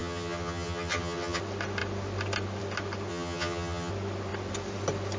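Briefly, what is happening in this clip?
Scattered sharp clicks and taps of a hand screwdriver against a metal ring-binder mechanism as it is screwed down.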